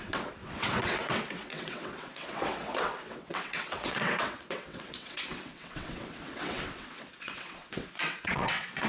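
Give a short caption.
Heavy fabric snowmobile cover rustling and swishing in irregular bursts as it is pulled off the sled and bundled up, with a few knocks from handling.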